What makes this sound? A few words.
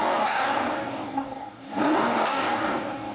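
car exhaust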